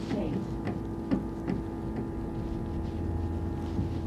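Steady hum inside a moving double-decker bus, with a few light knocks. A low rumble strengthens about three seconds in.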